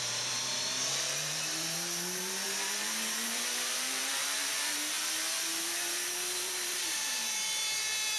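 Kawasaki ZX-14R's 1441 cc inline-four, on its stock exhaust, making a full-throttle pull on a chassis dyno: the engine note climbs steadily for about seven and a half seconds, then the throttle closes and the revs fall quickly. A high whine carries on as the revs drop.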